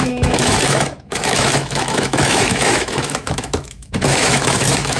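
Plastic highlighters and pens clattering and clicking together as a hand rummages through a container of supplies, in several busy spells of rapid clicks with brief pauses.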